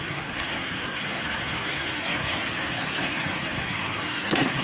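Steady low hiss of fish grilling on a wire grate over charcoal, with one sharp click near the end.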